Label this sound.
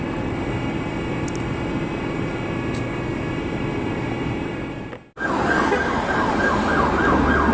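siren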